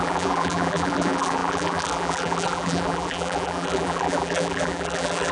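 Fingertips rubbing and pressing a cloth down onto a dry washer's riffle tray, working it into the silicone beneath: soft rubbing with many small, irregular ticks and scrapes.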